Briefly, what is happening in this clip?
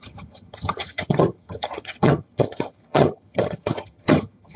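Cardboard trading-card hobby box being opened by hand and its mini boxes taken out and set down. Sharp clicks, knocks and scraping rustles follow each other irregularly.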